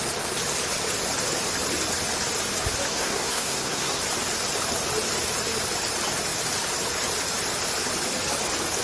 Costa Rica 9 Jungle Stream Insects
ambiance, central-america, costa-rica, field-recording, insects, jungle, nature, stream, summer, waterfall